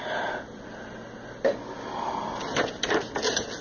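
Paper and cardboard being handled as items are taken out of a cardboard subscription box: soft rustling, one sharp click about one and a half seconds in, and a few quick knocks and rustles near the end.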